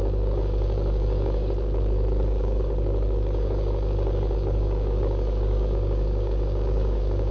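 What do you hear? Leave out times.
Honda Civic Si's K24 2.4-litre four-cylinder idling steadily after a cold start, loud through an aftermarket downpipe exhaust.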